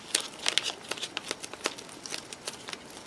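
Foil food pouch crinkling and crackling in the hands as tuna is squeezed out of it: a quick run of small crackles that thins out over the last couple of seconds.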